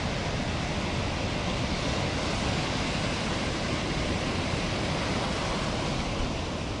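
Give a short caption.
Ocean surf: a steady rush of breaking waves and moving water.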